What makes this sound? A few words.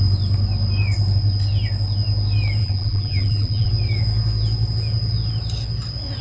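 bird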